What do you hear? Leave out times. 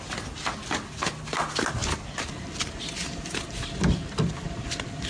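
Scattered light clicks and taps at an uneven pace.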